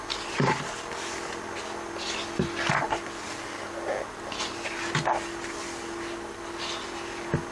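Pages of a glossy photobook being turned and pressed flat by hand: short paper rustles and flaps every two to three seconds, over a faint steady hum.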